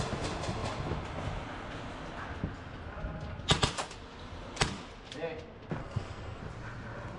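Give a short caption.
Airsoft gunfire in scattered shots and short bursts, with other players' voices shouting in the background.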